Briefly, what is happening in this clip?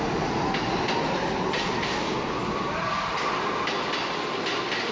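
R68 subway train with Westinghouse 1447-C traction motors pulling out of the station.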